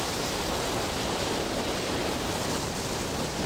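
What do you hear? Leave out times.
Steady rushing wind and road noise heard from inside a moving car, with wind buffeting the microphone.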